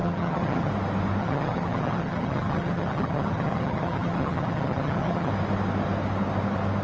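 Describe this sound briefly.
Steady droning hum of an ATR turboprop cockpit in flight, two low hum tones over an even wash of noise, unchanging throughout.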